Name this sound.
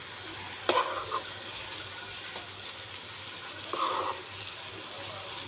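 frying food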